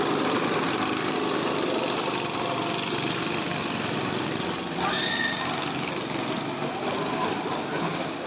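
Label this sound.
go-kart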